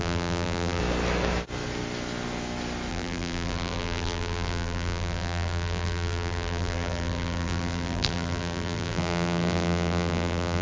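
Steady electrical hum with hiss: the room tone of an old television recording, with no other activity. It drops out briefly twice, about one and a half seconds in and near the end, and there is a single faint click a little past the middle.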